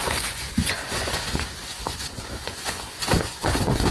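Soft fabric rustling and scattered light scuffs as a small sewn fabric bag is turned right side out by hand, a little louder near the end.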